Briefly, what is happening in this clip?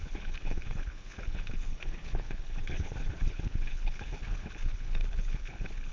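Mountain bike rolling along a rocky dirt singletrack: tyres crunching over gravel and stones, with frequent small clicks and rattles from the bike, over a steady low rumble.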